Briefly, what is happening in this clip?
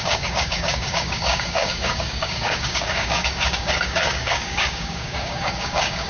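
A dog's claws being filed with a nail file: quick filing strokes repeated over and over, with a steady low hum underneath.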